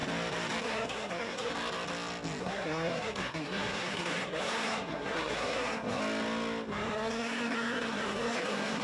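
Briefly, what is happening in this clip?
Supercharged VX Commodore's engine held at high revs through a burnout, rear tyres spinning and squealing.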